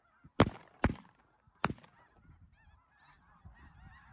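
Three shotgun shots in the first two seconds, then a flock of snow geese calling overhead as a faint, continuous chorus of many overlapping calls.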